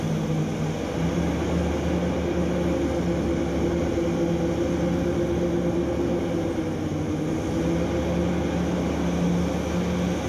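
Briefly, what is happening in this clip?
Heavy diesel engines of a Hitachi EX3600 mining excavator running steadily under load as it loads a haul truck. The deep engine note shifts a little in pitch a few times as the machine works.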